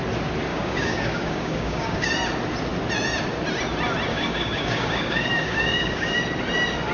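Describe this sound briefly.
Gulls calling again and again, short honking notes that now and then run into a quick series, over a steady background noise.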